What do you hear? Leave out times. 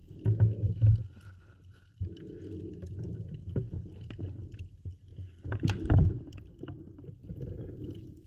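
Muffled underwater water noise heard through a camera's waterproof housing, swelling and fading in irregular gurgling rushes as a diver moves. A few sharp knocks cut through it.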